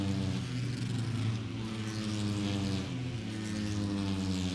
Silverstone Circuit, Towcester, UK - british motorcycle grand prix 2019 ... moto three ... fp1 contd ...
british motorcycle grand prix 2019 ... moto three ... free practice one ...contd ... inside maggotts ... some commentary ... lavalier mics clipped to bag ... background noise ... the disco in the entertainment zone ..?